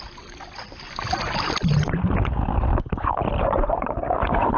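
Pool water heard through an action camera's waterproof housing as it goes under about two seconds in. The sound turns muffled, with the treble cut off, and is full of underwater bubbling and scattered knocks and thumps.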